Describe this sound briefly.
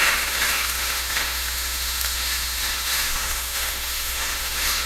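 Sliced onions with curry leaves and mustard seeds sizzling in hot oil in a non-stick wok: a steady hiss, with repeated scrapes and taps of a spatula stirring them.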